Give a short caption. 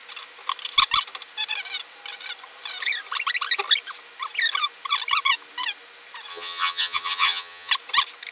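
High-pitched, squeaky chatter and laughter of two people's voices sped up, as on fast-forwarded footage, with a faint steady hum underneath.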